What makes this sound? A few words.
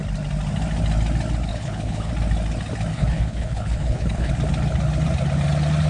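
boat engine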